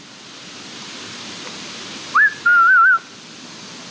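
A person whistling to call a dog: a quick rising note, then a short warbling whistle, about two and a half seconds in.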